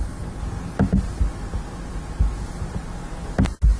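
Three quick double clicks, like a computer mouse button, over a faint room hum; the sound cuts out completely for a moment near the end.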